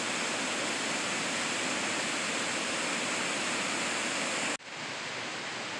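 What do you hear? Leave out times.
Steady rush of water pouring down a large cascading mountain waterfall.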